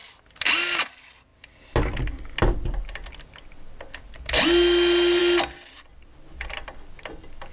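Milwaukee M12 Fuel 5-3/8-inch cordless circular saw's brushless motor run with no load in short trigger pulls. A brief blip comes about half a second in. About four and a half seconds in it spins up quickly to a steady high whine, holds it for about a second, then winds down. Clicks and knocks from handling the saw come in between.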